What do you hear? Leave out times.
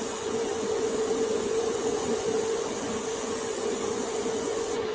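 Airbrush hissing as it sprays, over the steady hum of a spray booth's extraction fan.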